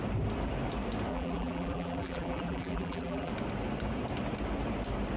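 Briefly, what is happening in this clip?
Light, irregular clicks and crinkles of a paper sticker sheet being handled and peeled by hand, over a steady background hiss.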